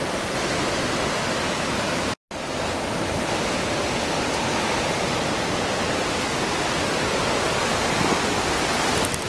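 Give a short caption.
Hurricane-force wind and driving rain making a steady, loud rushing noise.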